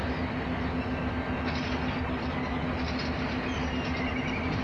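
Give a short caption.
Diesel-powered passenger train being pushed slowly in reverse, its engine giving a steady low drone over the rumble of the coaches.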